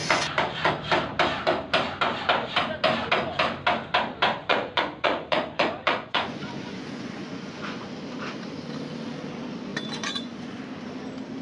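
A hammer beating sheet metal in a fast, even rhythm, about three to four ringing blows a second, as in panel-beating a dented truck body. The blows stop about six and a half seconds in, leaving a steady background hum.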